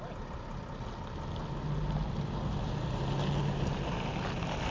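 A vehicle engine running, its low hum growing louder about two seconds in, over a steady noisy rush.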